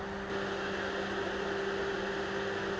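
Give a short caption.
A steady machine hum.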